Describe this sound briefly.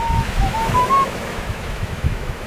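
Rough sea surf washing and breaking.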